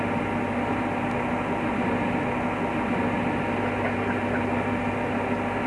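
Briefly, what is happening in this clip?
A steady electrical hum with hiss, unchanging throughout.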